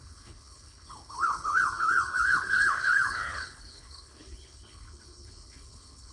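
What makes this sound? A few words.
frying fish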